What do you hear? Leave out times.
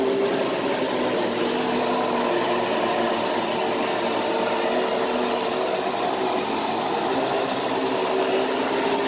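Bissell PowerForce Helix Turbo upright vacuum cleaner running steadily while pushed over carpet: a continuous motor rush with a thin, steady high whine on top.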